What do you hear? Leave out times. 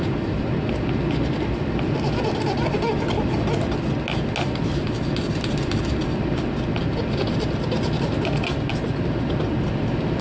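Light scratchy rubbing and a few small sharp clicks from a cotton swab and gloved fingers working over a circuit board, heard over a steady low hum.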